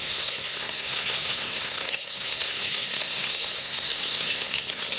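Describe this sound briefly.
Chunks of fatty meat frying in a small pan: a steady, dense sizzle full of fine crackles.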